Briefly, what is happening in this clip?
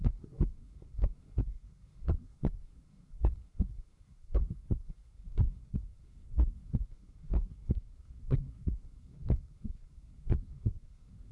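A human heartbeat picked up by a device pressed against the bare chest.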